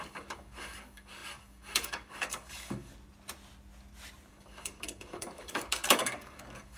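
Scraping and rubbing of a battery cable being dragged through the narrow gap behind the wing and headlight of a van, with irregular knocks of cable and wire against the bodywork. The loudest scrape comes a little after five and a half seconds in.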